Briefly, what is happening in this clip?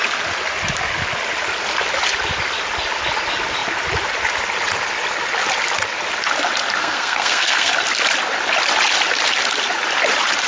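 Shallow stream water trickling and splashing as hands scoop it and splash it over legs and feet.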